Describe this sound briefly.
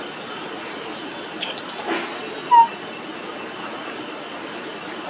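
Steady high-pitched drone of insects.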